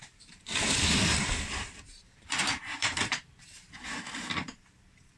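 An RC bulldozer's chain track with printed track pads clattering and rattling as it is handled and shifted on a workbench, in three short spells with a few sharp clicks in the middle one.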